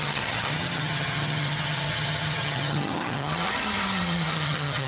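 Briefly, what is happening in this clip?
Honda Civic's 1.5-litre turbocharged four-cylinder, fitted with a PRL high-volume intake, revved several times while stationary. It rises quickly and falls back to idle each time.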